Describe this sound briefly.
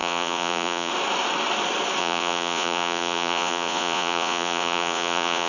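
Handheld propane torch burning with a steady hiss, its flame heating a pressed-on inner pinion bearing so that it swells and can come off the pinion.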